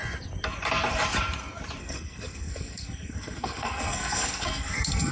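Scattered metallic clicks and clinks of a wrench and hands working the bolts on a water pump's pipe flange, with one louder knock about four and a half seconds in.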